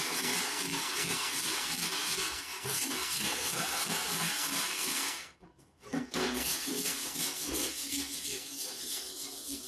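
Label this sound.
wire brush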